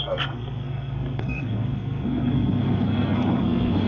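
Steady low hum of an idling vehicle engine, with a faint voice over it.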